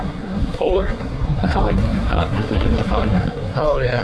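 Pickup truck driving, heard from its open bed: a loud, uneven low rumble of the truck and wind buffeting the microphone, with snatches of voices over it.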